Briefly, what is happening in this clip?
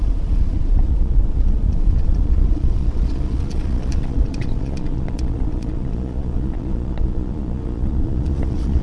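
Steady low rumble of a Honda car's engine and tyres heard from inside the cabin while driving, with a few faint light clicks in the later part.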